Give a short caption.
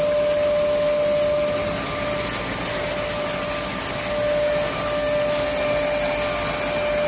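Rice mill plant machinery running: a steady, loud mechanical drone of motors and fans with a constant whine held throughout.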